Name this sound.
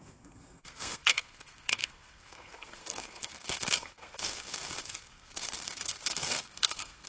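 plastic bag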